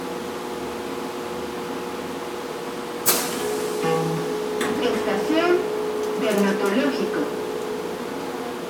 Soundscapes > Urban
Public address system announcing arrival to Dermatológico train station in Guadalajara, México.